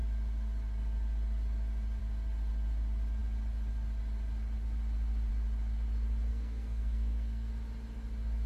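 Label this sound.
car engine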